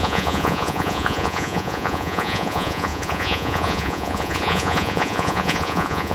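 Pui shak and fish-head curry simmering in a wide pan, bubbling and popping with soft crackles as a spatula stirs it. A low steady hum runs underneath.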